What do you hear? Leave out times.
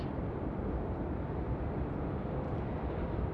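Jet airliner engines at a distance, a steady low rumble that neither rises nor fades.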